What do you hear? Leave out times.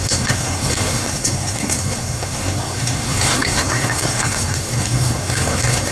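Small dog nibbling kernels off a grilled corn cob held in a hand: faint, irregular crunching and teeth clicks, over a low steady hum.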